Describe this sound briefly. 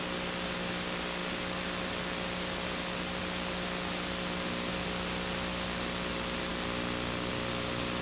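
Steady electrical mains hum: several fixed tones over an even hiss, flat and unchanging. The commentary and field sound have dropped out, leaving only the hum of the recording chain.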